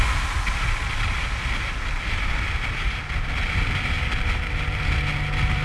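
Motorcycle engine running steadily while riding, with road and wind noise on the camera's microphone.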